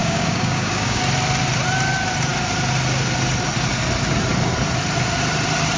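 Small gasoline go-kart engines running steadily as the kart drives, heard from the driver's seat, with a thin whine that rises briefly about one and a half seconds in.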